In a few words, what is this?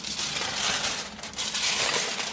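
aluminium foil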